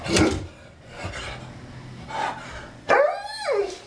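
German Shepherd barking at a truck in the street outside the window: four barks about a second apart, the last one longer and falling in pitch.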